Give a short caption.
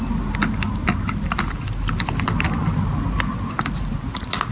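Airedale Terrier puppy gnawing a spiky rubber bone toy: irregular sharp clicks of teeth on rubber, some much louder than others.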